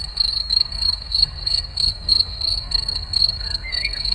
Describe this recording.
Vor mehr als 14 Jahren: / More than 14 years ago: Frühsommerszene in einem kleinen Dorf in der Nähe des Bodensees: Feldgrille, Amseln, Kirchenglocken, Stimmen und einige Autos im Hintergrund. Early summer scene in a small village near Lake Constance: Field cricket, blackbirds, church bells, voices and some cars in the background. (Edirol R1, OKM I)